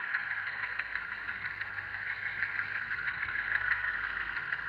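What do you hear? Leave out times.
Simulated diesel engine sound of an HO scale Bowser GE U25B locomotive from its LokSound Select decoder, played through the model's small on-board speaker. It runs steadily, with most of its sound in the upper middle and little bass.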